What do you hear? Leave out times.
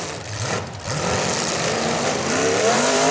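Several demolition derby cars' engines revving, their pitches rising and falling over one another, with repeated sharp bangs as the cars ram each other.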